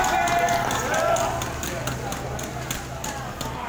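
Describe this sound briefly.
Tennis balls struck by rackets during a rally.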